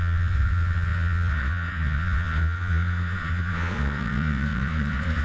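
Ski-Doo snowmobile engine running steadily, then revving up from about one and a half seconds in, its pitch rising and falling as the sled pulls away across grass.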